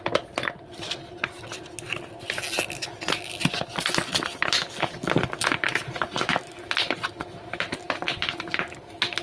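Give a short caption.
Plastic pouch of liquid detergent crinkling and crackling as it is squeezed and emptied into a bowl of soap mixture.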